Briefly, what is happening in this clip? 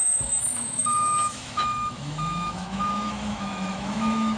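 Freightliner M2106 diesel engine held at raised revs, its pitch dropping and climbing again several times as it drives the hydraulics of the Heil Durapack 5000 rear loader's packer through its cycle, with a few metal clanks.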